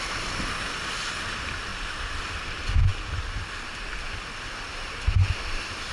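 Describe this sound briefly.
Whitewater rapids rushing steadily around an inflatable raft, a constant hiss of churning water.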